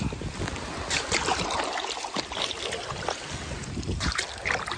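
River water splashing and rushing around a small paddled boat, with wind rumbling on the microphone.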